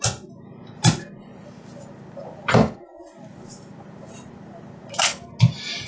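Trading cards being handled: about five short sharp clicks and taps as a stack of cards is sorted and squared in the hands, the loudest just under two and a half seconds in, followed by a brief rustle near the end.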